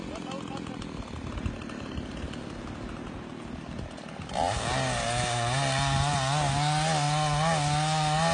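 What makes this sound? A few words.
chainsaw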